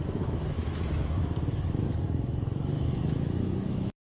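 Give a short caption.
Steady wind and road rumble on a bike-mounted action camera as a mountain bike rides along asphalt.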